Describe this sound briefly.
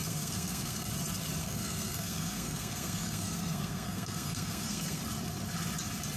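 Canned sardines in tomato sauce sizzling steadily as they hit a hot stainless-steel pot of frying chopped onions, over a steady low hum. A spoon stirs the pot.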